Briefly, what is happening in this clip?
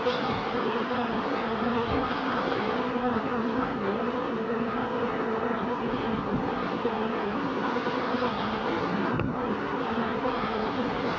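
Honeybees buzzing in a steady drone as large numbers of them fly around the hives of an apiary.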